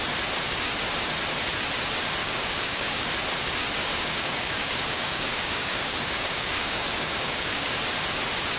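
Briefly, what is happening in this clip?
Analogue television static.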